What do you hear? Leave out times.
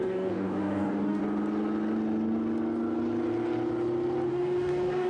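Race cars at a time attack event on a circuit, accelerating hard with engine pitch climbing through the revs.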